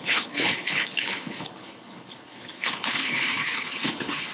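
Cardboard shipping box being opened by hand: a run of short crinkling clicks, then, about three seconds in, a longer tearing sound as the packing tape is ripped along the lid, with a couple of knocks near the end.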